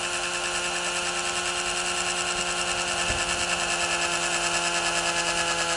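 18 V cordless drill running steadily at speed, drilling a 3 mm hole through the plastic case of a radio transmitter.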